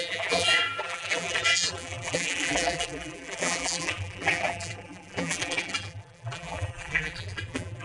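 Clinks and knocks from a stainless steel mixer-grinder jar being handled while broken biscuit pieces are dropped in by hand. The jar rings briefly about half a second in.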